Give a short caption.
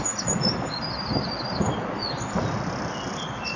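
Songbirds singing in repeated high chirps and trills over steady background noise.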